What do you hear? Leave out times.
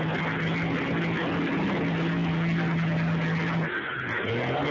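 Diesel pickup truck engine held at high revs, running steady.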